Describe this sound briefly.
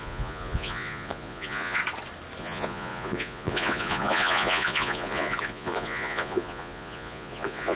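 Irregular light knocks and snaps of small eggplants being trimmed and handled by hand.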